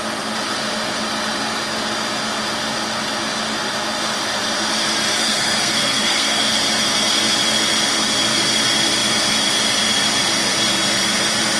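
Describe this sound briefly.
Laguna woodworking bandsaw running and cutting a curve through a wooden blank, a steady machine hum with the hiss of the blade in the wood.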